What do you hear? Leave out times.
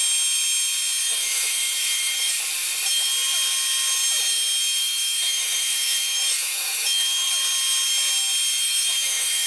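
Openbuilds C-Beam-based CNC router milling an aluminium block with an end mill.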